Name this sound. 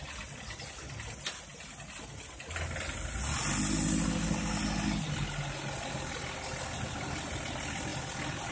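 dump truck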